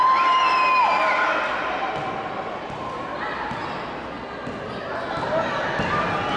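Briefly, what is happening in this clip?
Indoor basketball game: a ball bouncing on a hardwood court amid voices and crowd noise echoing in the gym.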